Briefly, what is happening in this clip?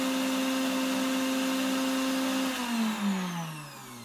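Countertop blender motor running at full speed through a thick chickpea purée, starting suddenly.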